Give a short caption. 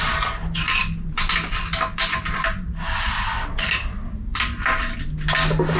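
Irregular light metallic clicks and clinks from hand work on a Triumph 1.5 engine on its stand as it is turned over by hand to recheck the cam timing.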